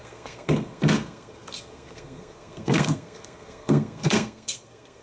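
Civic Hybrid battery module knocked several times against the edge of a wooden workbench to pop its plastic end cover off: a series of sharp knocks spread across the stretch.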